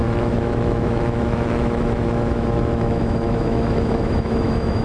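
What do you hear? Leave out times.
Multiplex Cularis RC motor glider's electric motor and propeller running steadily, heard from on board, with a thin high whine above the hum and wind rushing past.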